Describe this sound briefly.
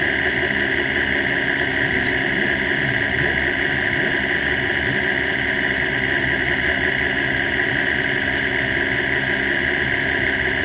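Formula 3 single-seater's engine idling steadily at about 2,000 rpm under a constant hiss, heard from a camera mounted on the car as it rolls to a stop.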